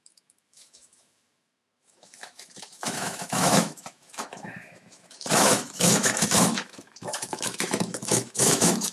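Packaging being torn open by hand: a run of irregular ripping and crinkling noises that start about one and a half seconds in, after a few faint clicks.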